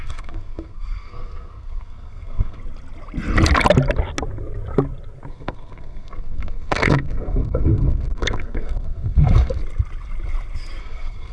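Water sloshing and splashing against a camera as it dips under the surface and comes back out, over a steady low rumble, with three loud splashes about three and a half, six and a half and nine and a half seconds in.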